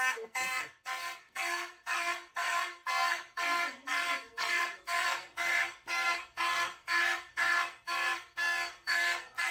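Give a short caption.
Several fire alarm horns, among them a Federal Signal 450D horn and Simplex horn-strobes, sounding together in march-time code.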